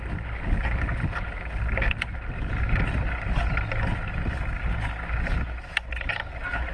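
Mountain bike with a wide knobby tyre rolling fast along a dirt forest trail: wind buffets the microphone with a steady low rumble over tyre noise, and a few sharp clicks and rattles come as the bike jolts over the ground.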